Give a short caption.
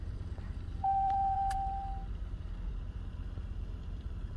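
Truck engine idling steadily.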